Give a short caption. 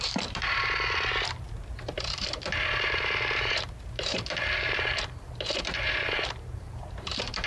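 Black rotary-dial desk telephone being dialed.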